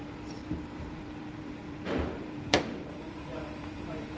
Young Rui Zhen 舊永瑞珍 - Kneading the dough
Baker kneading the dough. 師傅包揉麵團